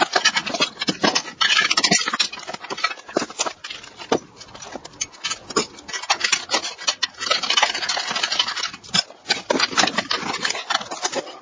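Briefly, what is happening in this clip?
Hand ratchet wrench clicking in quick runs as bolts are tightened on a steel sawmill frame, with scrapes and knocks of metal parts in between.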